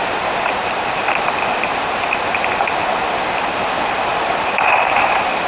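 Small taps and clicks of a Steller's jay handling in-shell peanuts on a log, then a short wing flutter about four and a half seconds in as the jay takes off, over a steady faint hiss.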